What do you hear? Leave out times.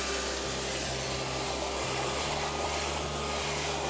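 Shop vac running steadily with a constant motor whine, its hose nozzle sucking up water and grit slurry from the pan of a vibrating glass lap.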